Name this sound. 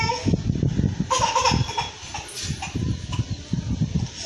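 toddler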